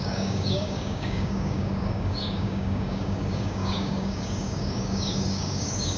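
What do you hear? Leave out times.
Small birds chirping over and over in short, repeated calls, over a steady low hum.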